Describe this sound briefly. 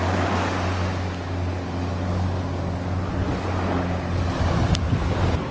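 Surf and wind rushing on the microphone.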